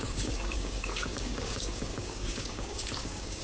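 A person chewing rice and dal with many small wet clicks and smacks of the mouth, while fingers squish and mix rice and lentil dal on a steel plate.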